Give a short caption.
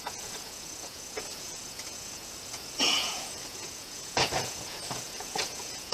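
Hand-tool work on a solar charge controller.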